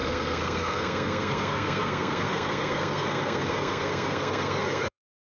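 Caterpillar motor scraper's diesel engine running steadily at work, cutting off suddenly about four and a half seconds in.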